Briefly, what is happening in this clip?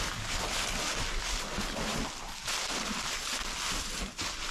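Footsteps and a horse's hooves shuffling through dry corn-husk and straw bedding, in an irregular series of rustling steps.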